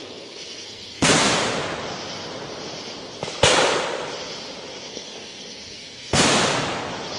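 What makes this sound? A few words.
fireworks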